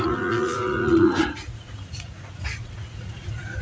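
A cow mooing once, a single steady call of about a second and a half that drops in pitch as it ends. Faint scratching of a ballpoint pen writing on paper follows.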